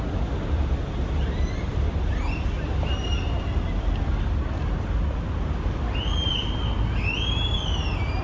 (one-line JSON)
{"title": "Pulawskiego, Szczecin, Poland", "date": "2010-10-07 11:24:00", "description": "Ambiance in front of the library.", "latitude": "53.43", "longitude": "14.54", "altitude": "24", "timezone": "Europe/Berlin"}